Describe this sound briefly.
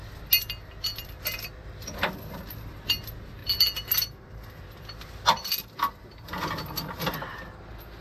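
Steel chain links and a shackle clinking and rattling as they are handled and rigged, in scattered short clinks. Under them a heavy truck engine runs steadily.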